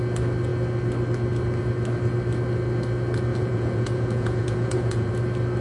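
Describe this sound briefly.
A steady low mechanical hum runs throughout, and over it come faint, irregular, crisp clicks: a rat nibbling at rodenticide bait pellets.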